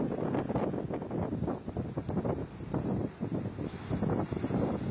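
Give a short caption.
Rough sea surf rushing and breaking.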